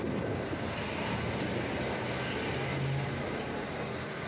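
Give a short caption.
Steady engine hum and road noise of a car, heard from inside while it drives.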